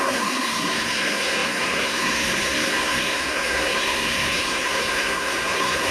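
Zipper electric carpet agitator running steadily as it is pushed over a nylon carpet, scrubbing in the cleaning solution: a constant motor whine with a steady pitch.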